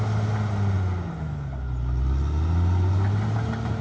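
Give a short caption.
Caterpillar D6R XL bulldozer's diesel engine working as the blade pushes loose dirt.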